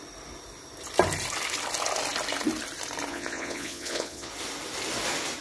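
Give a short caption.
A litre of water poured into a hot pan of fried chicken and peas, splashing steadily.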